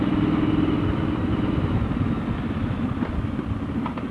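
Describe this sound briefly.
Triumph Scrambler 1200's parallel-twin engine running as the motorcycle is ridden slowly.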